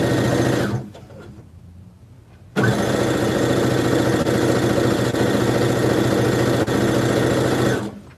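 Electric sewing machine stitching a seam in two runs: a short burst of about a second and a half, then after a pause a steady run of about five seconds. The motor rises quickly to speed at the start of each run and stops near the end.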